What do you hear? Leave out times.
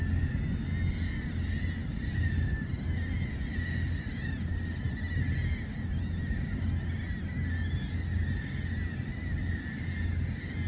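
A flock of seabirds calls constantly, many overlapping cries. Surf rumbles underneath, and wind buffets the microphone.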